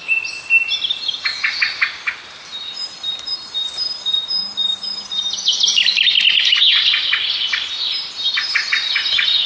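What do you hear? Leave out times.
Small songbirds singing.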